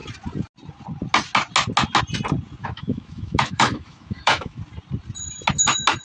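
Runs of quick, sharp knocks as a hammer taps a chisel into a wooden window frame, cutting the recess for a lock. The last run of strikes rings briefly with a metallic tone.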